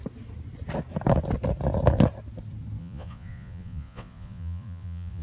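Handling noise from hands and tools working around a car's engine bay: scattered clicks and knocks, with a burst of rustling and clattering from about a half to two seconds in, over a steady low hum.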